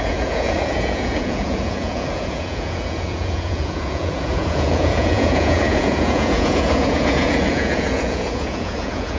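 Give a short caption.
Freight cars of a long mixed freight train rolling past, a steady rumble with the wheels clattering over the rail joints. It swells and eases in loudness as the cars go by.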